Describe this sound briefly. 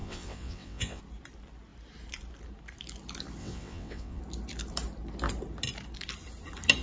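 A person chewing and biting food close to the microphone: faint, scattered wet mouth clicks and smacks, with a few sharper ones now and then.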